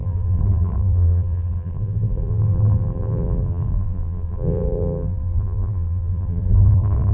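Off-road vehicle engine running in a low rumble while driving a dirt trail, its note swelling with the throttle a few times.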